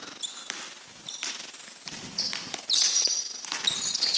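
Basketball dribbled on a hardwood court, with sneakers squeaking on the floor as the players shift and cut. The squeaks grow thick and frequent in the last second and a half.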